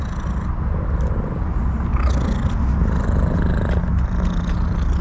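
A tuxedo cat purring steadily while being stroked.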